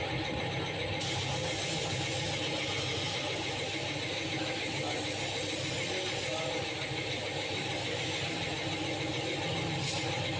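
Air spray paint gun hissing as it sprays, switching on about half a second in and running on, over a steady machine hum.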